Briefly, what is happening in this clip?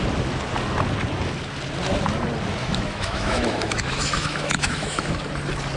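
Stand-up jet ski engines idling, a steady low hum that wavers slightly, with wind buffeting the microphone and water washing around the hulls.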